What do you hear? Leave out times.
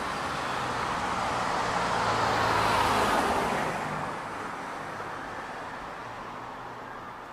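A motor vehicle approaching and passing close by on the street.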